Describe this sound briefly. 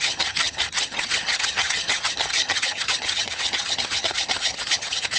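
Sandpaper disc rubbed by hand over the steel spoon-shaped blade of an old Ontario Knife Co. spoon knife, sanding off rust.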